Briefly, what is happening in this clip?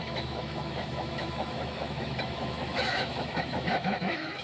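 SHANTUI crawler bulldozer working: its diesel engine runs steadily under a continuous rapid clatter of the steel tracks.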